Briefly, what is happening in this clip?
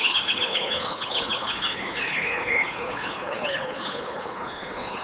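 Forest ambience in the evening: many birds calling and singing over a steady background hush. The calls keep going throughout.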